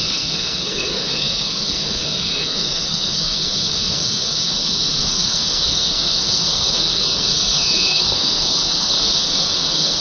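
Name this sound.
insects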